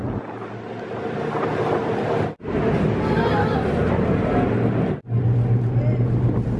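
Ferry engine running with a steady low drone, with wind buffeting the microphone on the open deck. The sound breaks off for an instant twice, about two and five seconds in.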